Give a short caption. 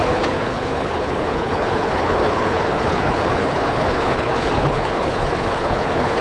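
Crawler excavator's diesel engine running steadily under load as it digs and loads dirt, with a wavering whine over the engine noise and a few faint knocks.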